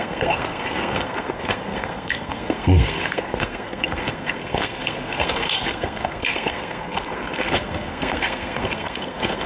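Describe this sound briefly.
Close-up chewing of a mouthful of brown rice and chicken, with a metal spoon and fork clicking and scraping against a paper takeaway box.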